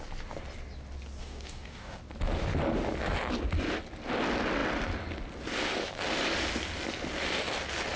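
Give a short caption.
Wet sponges loaded with a paste and powder mixture being squeezed by hand.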